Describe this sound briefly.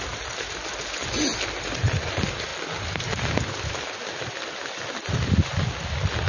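Steady rain falling on a wet street: a continuous hiss with scattered drop ticks.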